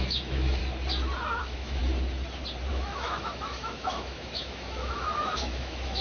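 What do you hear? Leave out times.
Chickens clucking now and then, over short high chirps and a steady low rumble.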